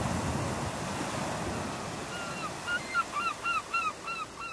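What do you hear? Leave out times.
Small waves breaking and washing up a sandy beach, with a bird calling over the surf.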